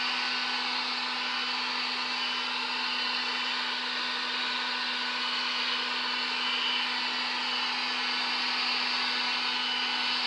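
Drill Master heat gun running steadily on its high setting: an even rush of blown air over a steady motor hum, heating EVA foam pieces so they can be bent to shape.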